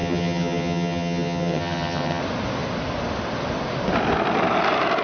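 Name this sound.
rolling balls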